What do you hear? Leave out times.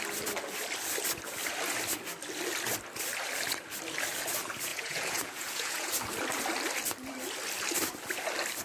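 Floodwater sloshing and splashing, with irregular knocks and wind buffeting the microphone.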